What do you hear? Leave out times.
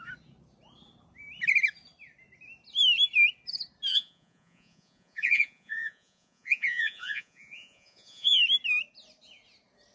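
Black-breasted oriental magpie-robin singing.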